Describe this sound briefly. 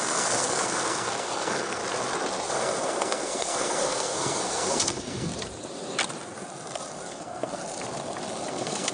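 Skateboard wheels rolling over rough, worn concrete in a steady grinding rumble, with sharp clacks of the board several times.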